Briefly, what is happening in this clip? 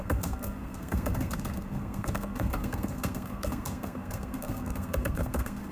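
Fast, continuous touch-typing on a laptop's low-profile chiclet keyboard: a dense, uneven run of quick key clicks with no pauses.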